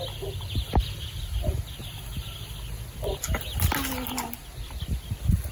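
High-heeled ballet boots stepping slowly and unevenly on concrete paving stones, with a few scattered heel clicks, the sharpest about half a second in, over wind rumbling on the microphone.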